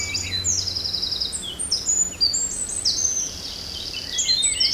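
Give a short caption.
Songbirds singing and calling.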